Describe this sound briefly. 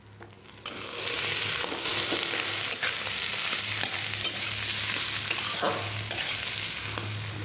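Mashed-potato masala for masala dosa frying in hot oil in a pan and being stirred.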